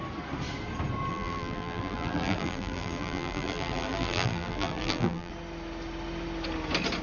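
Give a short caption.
A 2015 Autocar ACX garbage truck with a McNeilus ZR automated side-loader body runs steadily, its engine rising and falling in pitch as it pulls up and works the hydraulic arm. The arm grabs a cart, lifts it and tips it, among repeated clanks, knocks and short hisses.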